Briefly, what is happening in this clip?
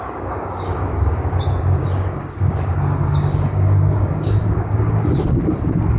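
Small birds chirping outdoors.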